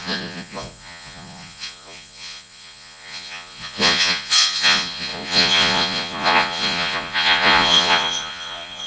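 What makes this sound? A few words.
voices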